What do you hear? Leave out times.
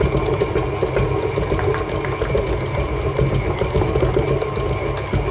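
KitchenAid Artisan stand mixer running steadily as its dough hook kneads pizza dough in the steel bowl.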